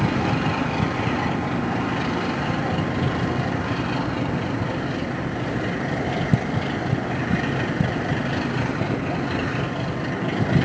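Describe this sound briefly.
Low, steady rumble of a purse-seine fishing vessel's engine as it motors out, with wind buffeting the microphone.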